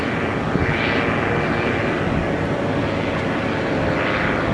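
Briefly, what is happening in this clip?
Paramotor engine and propeller droning steadily overhead as the powered paraglider flies.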